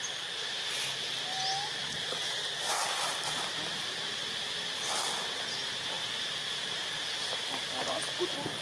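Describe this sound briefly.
Steady, high-pitched drone of insects, holding two even tones throughout.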